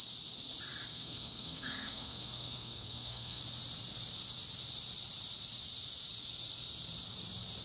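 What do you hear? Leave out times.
Loud chorus of Brood X periodical cicadas: a steady, high-pitched drone without a break.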